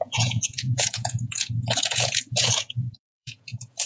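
Small clear plastic bead bag crinkling in the fingers as it is worked open, with glass beads clicking inside, in an irregular run of short crackles that pauses briefly about three seconds in.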